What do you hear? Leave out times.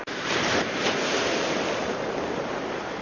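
Ocean surf and wind, a steady rushing noise with wind buffeting the microphone.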